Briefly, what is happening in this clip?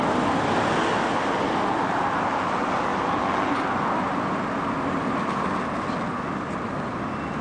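Steady street traffic noise from passing cars.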